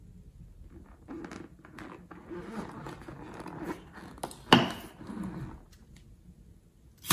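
Liquid-filled rubber balloon squeezed and handled, with rubbery rubbing and scraping, a sharp click about four seconds in, and a short loud snap near the end as the balloon's neck is cut open.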